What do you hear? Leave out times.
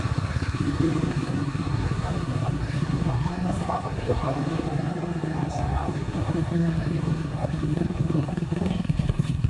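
Small motorcycle engine idling steadily, with people talking faintly in the background.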